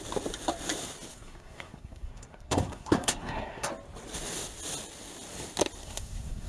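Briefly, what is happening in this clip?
Rummaging through rubbish in a dumpster: crinkling plastic bags and an irregular run of knocks and clatters as items are shifted and sorted.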